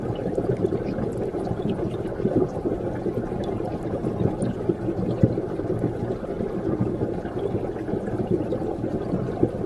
Lithuania, Utena, undersnow stream
a stream covered by snow
4 March 2013